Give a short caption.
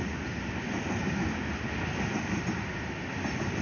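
Freight train of covered hopper wagons rolling past close by: steady heavy rumble and clatter of steel wheels on the rails.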